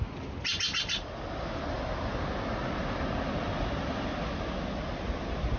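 Steller's jay giving a quick run of four calls about a second in, followed by a steady rush of surf and wind.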